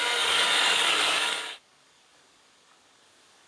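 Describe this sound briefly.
Rotary paint polisher with a foam pad running against motorcycle fairing paint, buffing off the edge of a paint repair.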